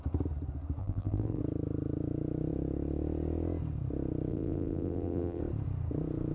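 Yamaha R15 v2's single-cylinder engine running while the bike is ridden, uneven and stuttering for the first second or so, then steady, dipping briefly twice. The rider feels this sputter ("pugak") and blames his charging fault on a failing rectifier, with the voltage at 18–19 V and the engine-check light on.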